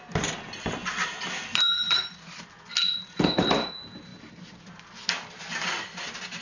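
A heavy metal case used as a weight is lifted off a foam block and set down, with knocks and two short metallic clanks that ring briefly, about one and a half and two and a half seconds in. This is followed by the scrape and rub of foam blocks being shifted on the cutting table.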